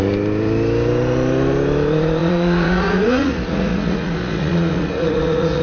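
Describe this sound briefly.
Honda CBR1000RR's inline-four engine pulling under throttle.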